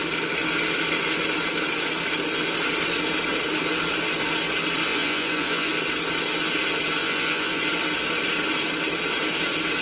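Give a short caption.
Electric dry mill grinder running steadily under load, grinding raw rice in its cast-iron grinding head.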